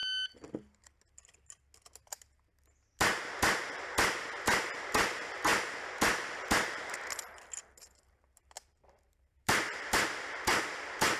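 A shot timer's start beep, then a revolver firing a string of shots about half a second apart. After a pause of about two seconds, a second fast string of shots follows.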